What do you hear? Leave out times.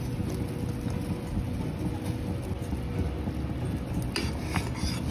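Mussel broth simmering in a stainless steel pot.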